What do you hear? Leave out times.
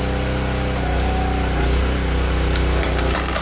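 Small gasoline engine of a Split-Fire 2265 log splitter running steadily.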